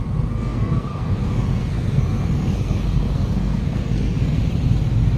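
A motor vehicle engine running with a steady low rumble, amid passing road traffic.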